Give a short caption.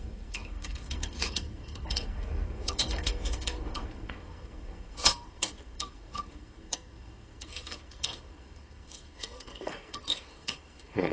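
Straightened metal coat hanger clicking and scraping irregularly against a porcelain toilet bowl as it is poked down the drain to clear a clog.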